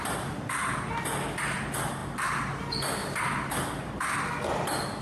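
Table tennis rally: the ball clicking back and forth off the table and the paddles, about three sharp clicks a second, over a steady low hum.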